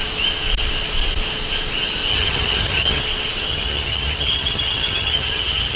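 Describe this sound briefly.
Steady high-pitched chirring of insects, with a faint steady hum underneath and a few low rumbles.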